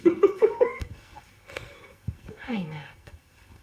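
A woman laughing in a quick run of short bursts through the first second. Quieter scuffling follows, then one short falling cry near the end.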